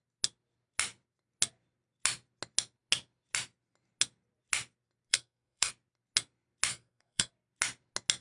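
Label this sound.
folding knife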